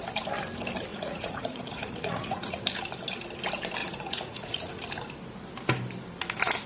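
Water trickling and splashing steadily, with many small drips and pops running through it.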